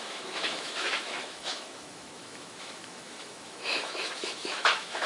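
Pen scratching quickly across paper, then sheets of paper rustling as they are handled, starting about four seconds in.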